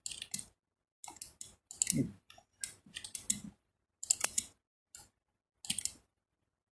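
Computer mouse clicks and keyboard key taps, coming in short clusters roughly once a second.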